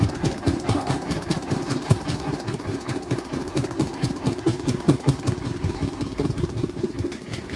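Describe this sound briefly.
Single-cylinder diesel engine of a two-wheel walking tractor (hand tractor with iron cage wheels) running steadily with a fast, even knock of its firing strokes.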